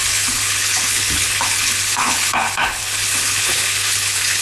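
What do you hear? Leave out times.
Sliced red onion frying in sunflower oil in a pan on a low gas flame, a steady sizzle.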